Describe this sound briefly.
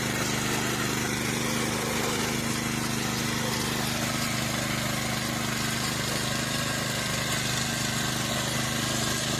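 Small air-cooled engine of a walk-behind power weeder (rotary tiller) running steadily as its tines churn through soil.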